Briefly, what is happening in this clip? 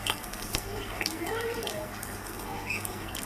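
Eating by hand: scattered soft wet clicks of chewing and of fingers squeezing rice and curry on a steel plate, over a low steady hum.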